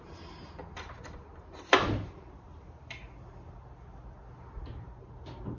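Thread spools being set onto the pins of a thread stand: a few light clicks and knocks, the loudest a sharp knock about two seconds in.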